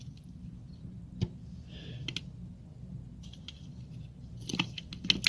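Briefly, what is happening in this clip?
Short crunchy scrapes and taps from long wooden tongs prodding inside a plastic cup of substrate.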